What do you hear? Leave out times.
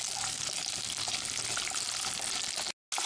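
Whole shallots sizzling and crackling in hot oil in a non-stick kadai, with a wooden spatula scraping and stirring them.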